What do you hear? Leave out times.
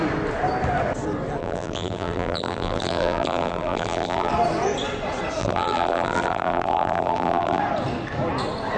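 Basketball bouncing on a hardwood gym floor amid a crowd of many voices talking and shouting, echoing in a large gymnasium.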